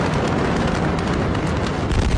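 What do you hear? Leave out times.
Fireworks burning in a warehouse fire: a dense, continuous crackling of rapid pops like machine-gun fire.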